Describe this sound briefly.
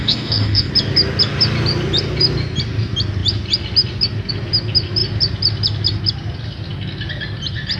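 A domestic chick peeping continuously.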